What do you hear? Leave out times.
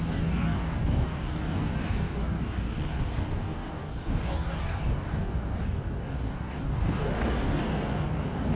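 Wind buffeting the microphone in a steady low rumble.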